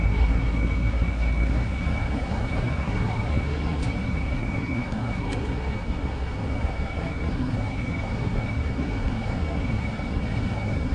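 Steady cockpit noise of an airliner on final approach with gear and flaps down: a low rumble of airflow and engines, with a thin steady high-pitched whine over it. Two faint ticks a second and a half apart near the middle.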